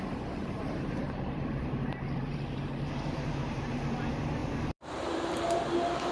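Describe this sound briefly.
Busy city street traffic: buses and cars running past.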